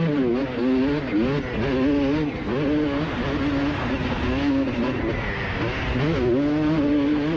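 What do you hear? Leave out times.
Honda CR250R two-stroke single-cylinder motocross engine revving up and down under load in sand, its pitch rising and falling quickly over and over, with a noisy rush of wind behind it.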